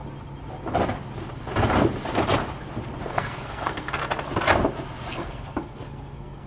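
Cloth rustling as hospital bed linens are handled, in several irregular bursts, over a steady low hum.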